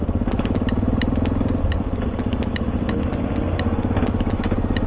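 Motorcycle engine running as the bike rolls along slowly, a steady low rumble with road and wind noise, and sharp ticks scattered through it. It starts suddenly right at the beginning, cut in after quiet.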